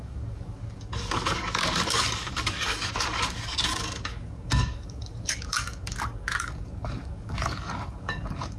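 A spatula stirring thick muffin batter in a glass mixing bowl, with a run of irregular clicks and scrapes against the glass in the second half. Before it comes a rustling hiss of about three seconds and one sharp knock.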